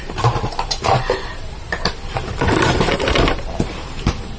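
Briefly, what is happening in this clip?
Rustling and handling noises close to the microphone, with a few light knocks and clicks.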